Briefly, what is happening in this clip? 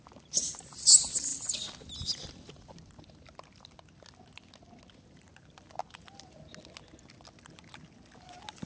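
Newborn long-tailed macaque squealing.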